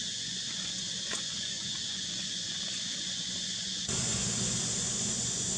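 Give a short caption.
Steady, even high buzz of an insect chorus in forest ambience, with a few brief faint clicks.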